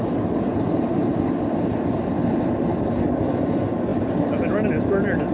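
Forced-air gas ribbon burner forge, built from tapped cast iron pipe with a row of small nozzles, running steadily with its electric blower: a continuous loud rushing noise.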